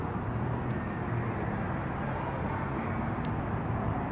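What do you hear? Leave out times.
Steady motor-vehicle noise.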